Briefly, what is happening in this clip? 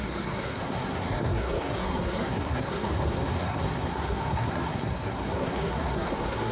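BMW X5's 4.8-litre V8 idling steadily, heard from the open engine bay, with the air conditioning on full as the refrigerant is charged.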